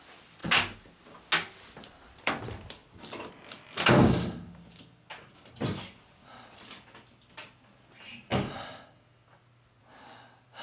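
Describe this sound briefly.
A door being opened and shut amid a string of knocks and thuds.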